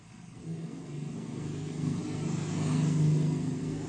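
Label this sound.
motor vehicle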